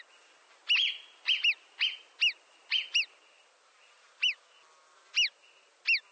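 A bird calling with a short chirp repeated about a dozen times at uneven intervals, each a quick note that rises and falls.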